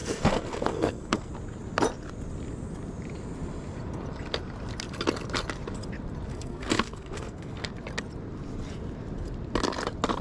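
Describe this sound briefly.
Plastic tackle box being handled and opened, with metal jigs and lures clicking and rattling against each other and the box as hands sort through them. The clicks come scattered and irregular over a steady low rumble.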